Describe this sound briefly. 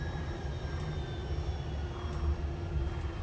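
Hydrogen fuel-cell double-decker bus heard from the upper deck while moving: a steady low rumble of road and body, with a high electric drive whine that slowly falls in pitch as the bus slows. Light clicks and rattles come through now and then.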